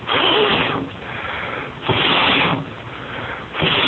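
A man blowing hard, mouth to the grill, on a smouldering wood fire that keeps going out, the wood likely damp. Three long puffs of breath come about every second and a half, the last two opening with a sharp pop.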